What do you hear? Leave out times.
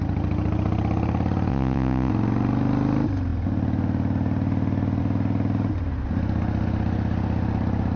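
Harley-Davidson V-twin motorcycle engine and exhaust under way, heard from the rider's seat.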